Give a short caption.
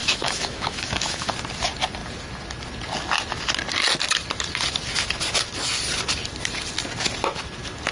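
Packaging being handled: a small cardboard box opened and a foil anti-static bag pulled out in gloved hands, giving a run of crinkles, scrapes and clicks.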